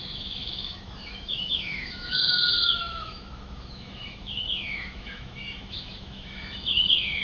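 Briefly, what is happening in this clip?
Nightingale singing.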